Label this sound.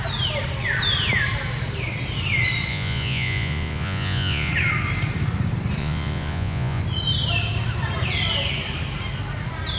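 animal call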